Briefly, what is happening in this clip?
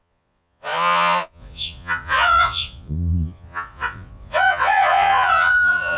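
Domestic fowl calling.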